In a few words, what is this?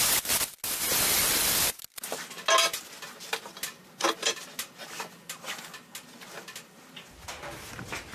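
angle grinder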